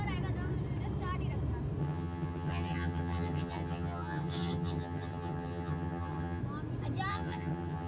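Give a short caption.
Steady road and engine rumble inside a moving car's cabin, with indistinct voices talking over it.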